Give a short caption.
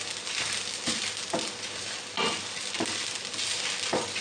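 Wooden spoon stirring grated coconut, dried red chillies and whole spices as they roast in a pan.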